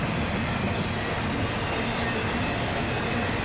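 Union Pacific freight train's intermodal container cars rolling past at close range: steady noise of steel wheels on the rails.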